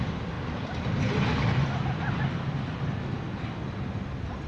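Steady low rumble of wind on a phone's microphone mixed with street traffic, swelling about a second in, with a faint voice under it.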